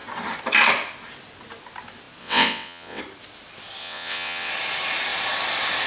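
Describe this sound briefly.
A few sharp clicks and knocks.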